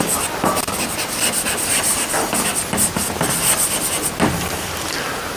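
Chalk writing on a blackboard: a run of short scratchy strokes, with two sharper taps of the chalk, one about half a second in and one near the end.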